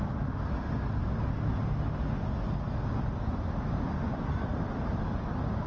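Steady city traffic noise, a continuous low rumble without distinct events.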